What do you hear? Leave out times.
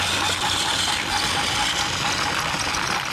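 Battery-powered Trackmaster Thomas toy engine running along plastic track, a steady whirr from its small motor and gears.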